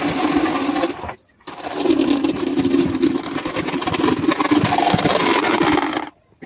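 A rapid, steady mechanical clatter. It breaks off briefly about a second in, resumes, and stops abruptly near the end.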